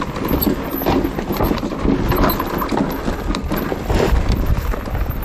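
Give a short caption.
Mountain bike rattling and clattering over rough, rocky trail on a descent, a dense run of irregular knocks and crunches.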